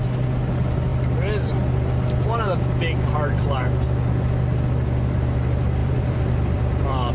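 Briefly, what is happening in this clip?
Semi truck's diesel engine running steadily at highway cruising speed, heard from inside the cab as an even low drone.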